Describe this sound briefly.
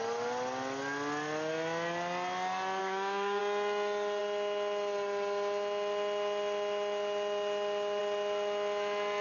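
Kupfermühle 60 four-sided planer starting up.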